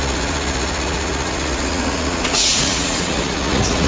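Metra commuter train running, heard from inside the passenger car: a steady low rumble and drone, with a short hiss about two and a half seconds in.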